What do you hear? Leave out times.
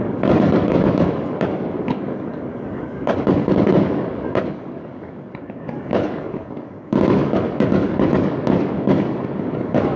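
Fireworks display: a steady run of bangs and crackles in quick flurries.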